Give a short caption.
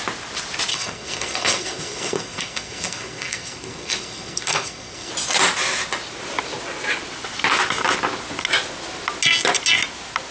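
Small stationery items, such as scissors, pens, a pencil, a plastic set square and books, being set down and arranged in a desk compartment under a clear plastic lid. The sound is a run of scattered taps, clicks and light rustling.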